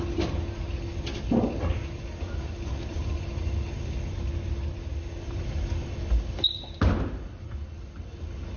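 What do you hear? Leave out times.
Low rumble of a bowling ball rolling down a wooden lane.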